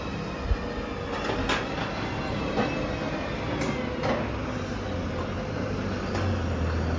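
Distant heavy machinery running with a steady low hum, with a few sharp knocks and faint high squeals.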